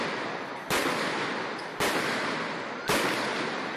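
Aerial fireworks bursting overhead: three sharp bangs about a second apart, each followed by a long fading rumble of echo.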